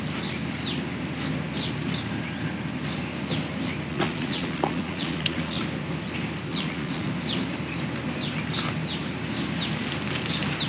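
Small birds chirping: many short, high, downward-sliding chirps scattered irregularly throughout, over a steady low hum.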